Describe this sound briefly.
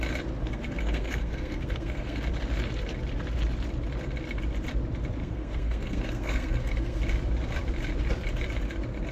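Steady low rumble of city traffic and road noise heard from a moving bicycle, heaviest in the deep bass, with wind on the microphone.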